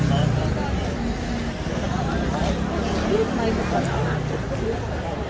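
Crowd babble on a busy street: many voices talking at once, none clear, over a steady low rumble of traffic.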